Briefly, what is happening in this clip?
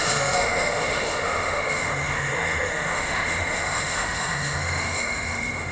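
Film soundtrack played from a screen: a wordless stretch of low rumbling ambience and hiss that slowly fades.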